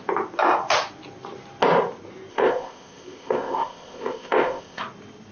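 A flat scraper spreading and smoothing whipped cream frosting on top of a cake: a run of short smearing strokes, one or two a second, several starting with a sharp click.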